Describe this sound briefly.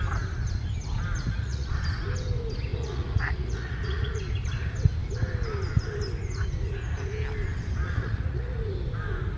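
Many birds chirping and calling at once, a dense chorus over a steady low rumble.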